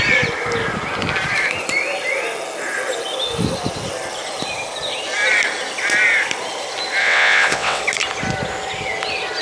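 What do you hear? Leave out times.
Wild birds calling around the railway cutting: short calls repeated in bouts throughout, with fainter chirping behind and a couple of sharp clicks.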